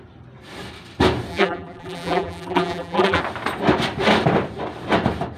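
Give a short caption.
Corrugated metal roofing sheet clattering and knocking as it is handled and pressed into place on a metal roof.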